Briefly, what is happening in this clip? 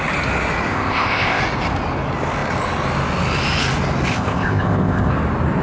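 Kyosho MP9e 1/8-scale electric buggy lapping a dirt track: its electric motor whine rises and falls as it accelerates and slows, over the noise of tyres on dirt.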